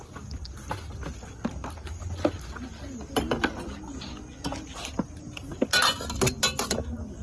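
Serving spoons clinking and scraping against plastic plates, bowls and a metal pot as food is dished out, in scattered small knocks, with a burst of louder clattering about five and a half seconds in. Faint voices murmur in the background.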